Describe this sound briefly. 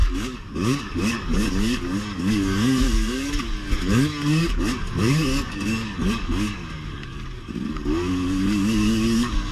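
2017 KTM 250 XC-W two-stroke dirt bike engine revving, its pitch rising and falling constantly as the throttle opens and closes.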